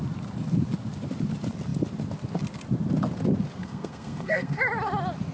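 Hoofbeats of a grey horse moving loose over a sand arena, irregular dull thuds. Near the end a faint wavering whinny starts high and falls.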